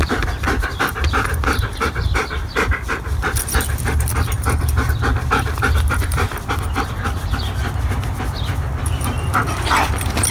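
German Shepherd panting rapidly and steadily with its mouth open, with a steady low rumble underneath.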